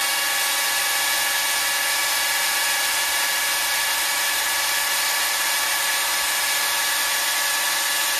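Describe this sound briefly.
Husqvarna 36V cordless chainsaw running with no load at about three-quarter throttle.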